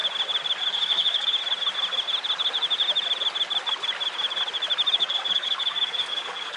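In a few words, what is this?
cricket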